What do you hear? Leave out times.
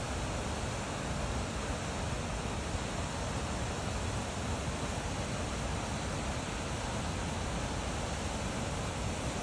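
Goðafoss waterfall's steady roar: a constant, even rushing of water.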